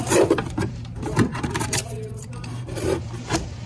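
Scissors cutting paper, with irregular rasping snips and paper rustling; the loudest a little under half a second in.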